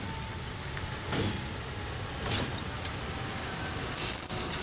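CC 201 diesel-electric locomotive's engine running with a steady low rumble as the locomotive moves slowly. Three brief sharper noises cut across it: about a second in, halfway, and near the end.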